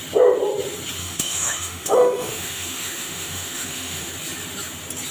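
A dog barking twice, short pitched barks about half a second and one and a half seconds in, with a metal spatula stirring and scraping in a metal wok underneath.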